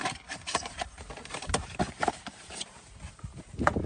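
Irregular light clicks and knocks of hands handling plastic car parts in a dashboard footwell, with a couple of duller thumps.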